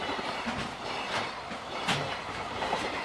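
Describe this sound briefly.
Container freight train hauled by an EF210 electric locomotive passing close by: a steady rumble with a rhythmic clickety-clack of wheels over rail joints and a few sharper clanks.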